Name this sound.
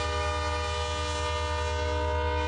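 locomotive horn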